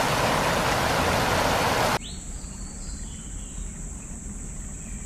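Loud, even rushing of falling water that cuts off suddenly about two seconds in. It gives way to a quieter background with a steady, high-pitched insect drone.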